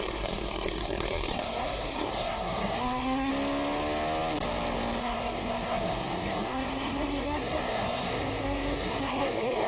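Triumph Daytona sport bike engine accelerating hard, its pitch climbing in long sweeps and dropping sharply at each gear change, several times, over a steady rush of wind on the bike-mounted camera's microphone.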